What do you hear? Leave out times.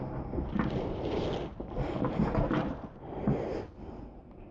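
Handling noise as a person stands up and unfolds a large knitted blanket: soft, irregular rustling of the fabric with a few light knocks.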